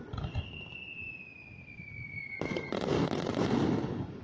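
Aerial fireworks: the tail of a volley crackles and fades while a high whistle glides slowly down in pitch. About two and a half seconds in, another shell bursts into a long, dense crackle that dies away near the end.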